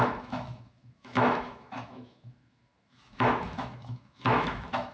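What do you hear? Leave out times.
Kitchen knife chopping fresh red chili peppers on a plastic cutting board.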